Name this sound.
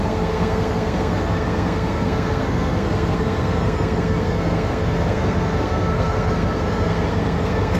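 diesel locomotive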